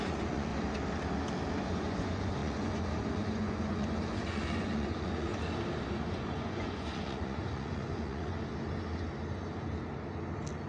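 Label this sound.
electric locomotive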